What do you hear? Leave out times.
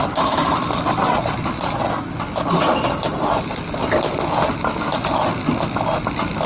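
Budgerigar pecking and nibbling with its beak.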